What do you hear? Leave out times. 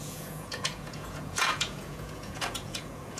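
Light clicks and taps of a hard drive in its metal mounting frame and a screwdriver being handled in a laptop's open drive bay.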